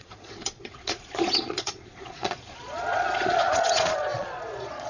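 Water pouring and gurgling as clothes are washed by hand, after a few scattered knocks and clicks in the first couple of seconds.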